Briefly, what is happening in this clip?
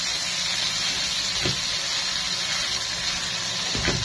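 Freshly added raw chicken pieces sizzling in hot oil with sautéed onions and garlic in a nonstick pan, a steady loud hiss. A slotted spatula turning the pieces gives a few faint taps and scrapes against the pan.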